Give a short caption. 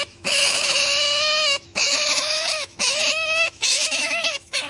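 Otter squealing close up.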